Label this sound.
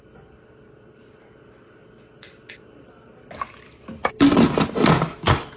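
pressure cooker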